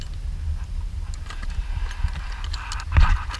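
A redfish landing on a boat deck with a single sudden thump about three seconds in, as it is laid down for measuring. Scattered light clicks and knocks of handling come before it, over a steady low rumble.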